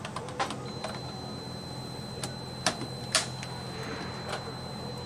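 Scattered light mechanical clicks and knocks from a suppressed rifle being handled and brought up to fire, the louder ones about three seconds in. A faint steady high tone comes in about a second in.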